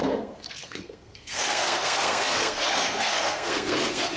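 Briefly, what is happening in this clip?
Long-handled scrubbing brush scouring a soapy plastic floor mat in back-and-forth strokes.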